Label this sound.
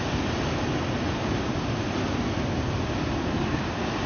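surf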